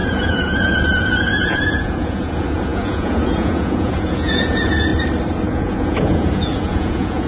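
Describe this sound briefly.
Steady background rumble and hiss with two brief high-pitched squeals.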